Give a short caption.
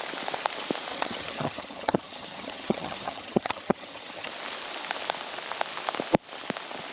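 Heavy rain falling, with many sharp, irregular taps of drops hitting close by.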